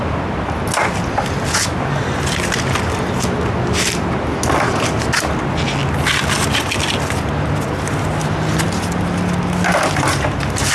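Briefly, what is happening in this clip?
Scattered sharp clicks and knocks of gloved hands handling things at the rim of a plastic bucket.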